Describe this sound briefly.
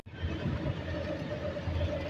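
Engine and road noise of a moving open-sided motor rickshaw, heard from inside as it drives.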